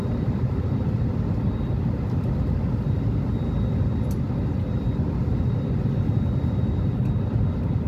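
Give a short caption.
Steady low rumble of an airliner's jet engines and rushing air heard inside the cabin during the climb after takeoff.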